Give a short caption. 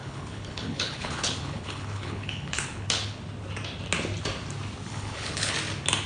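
Young kittens crunching dry kibble from a tray: faint, irregular crunches and clicks.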